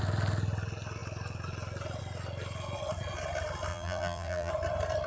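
TVS Apache RTR 160 4V motorcycle running on the road, engine and chain drive heard from close to the chain, with a steady whine over the engine note. This is the annoying noise the owner traces to bent teeth on the worn front sprocket.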